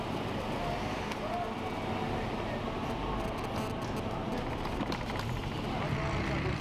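Engine and road noise inside a patrol car's cabin while it drives, a steady rumble throughout.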